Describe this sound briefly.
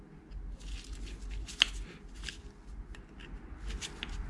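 Screwdriver tightening the slotted screws of an electric motor's bearing cover cap: faint scraping and scattered small metallic clicks.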